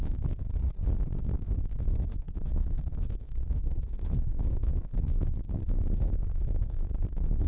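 Steam-hauled train running along the line: a steady, loud low rumble with wind buffeting the microphone held out of the carriage window.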